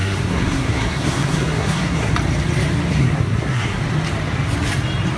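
Steady low rumble of street traffic, with a few faint clicks over it.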